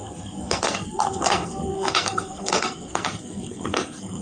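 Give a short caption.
Slate pencils being bitten and chewed.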